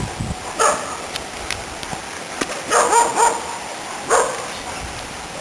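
A dog barking: one bark about half a second in, a quick run of three about two and a half seconds in, and a last bark a second later, over a steady hiss.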